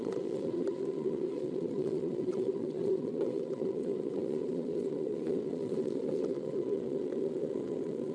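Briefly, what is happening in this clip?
Steady rolling rumble of a bicycle riding along a tiled sidewalk, with a few sharp knocks.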